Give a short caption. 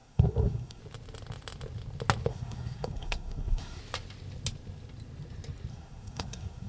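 Wood fire burning in a small stainless steel tent stove: a low rumble of the draft with scattered crackles and ticks.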